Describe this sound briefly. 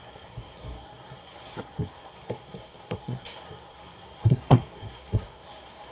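Irregular dull thumps of hands pressing and slapping dough on a floured table.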